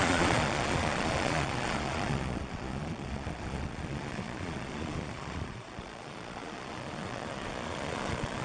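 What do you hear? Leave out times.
Waterfall rushing over granite rock ledges: a loud, steady rush of white water.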